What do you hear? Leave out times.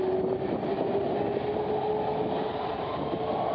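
Airbus A330 jet engines running as the airliner taxis past: a steady whine over a broad roar.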